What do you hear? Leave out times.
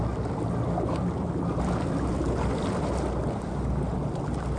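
Low steady drone of ships' engines offshore, over a faint wash of water with small scattered ticks.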